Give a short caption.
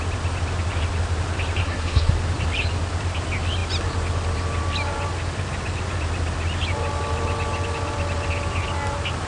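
Small birds chirping in short, scattered calls over a steady low hum.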